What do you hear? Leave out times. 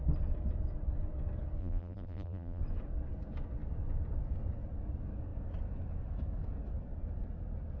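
Volvo FH truck's diesel engine and tyre noise heard inside the cab while driving at low town speed.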